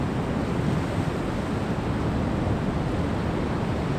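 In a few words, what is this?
ocean surf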